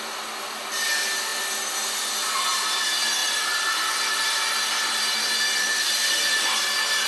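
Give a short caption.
Laguna bandsaw running and ripping through a large log held in a Logmaster carriage.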